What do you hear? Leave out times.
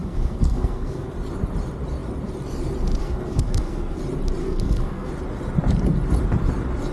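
Wind buffeting the microphone of a moving bicycle along with tyre rumble, broken by occasional clicks and rattles.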